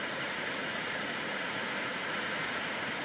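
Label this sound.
gas torch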